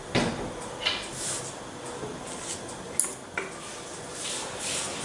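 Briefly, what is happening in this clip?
Metal tailoring scissors cutting through cloth on a table. First come a few separate clicks of the blades and handling.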